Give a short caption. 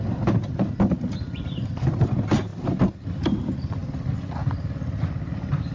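Small petrol engine of a Hako Sweepmaster P800 walk-behind sweeper running steadily, with several sharp knocks and clatters as its plastic debris hoppers are pulled out.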